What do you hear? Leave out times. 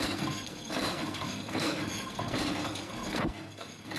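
Wire-fed cold-heading machines for screws and bolts running in production, each stroke of the ram giving a sharp metallic clank in an even, rapid rhythm over a steady mechanical hum.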